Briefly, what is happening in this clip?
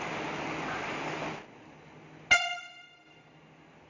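Platform noise of a standing ETS electric train that cuts off suddenly.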